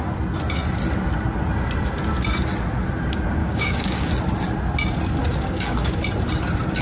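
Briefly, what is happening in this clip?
Yen coins clinking and rattling as they are fed one after another into a subway ticket vending machine's coin slot, in irregular bursts.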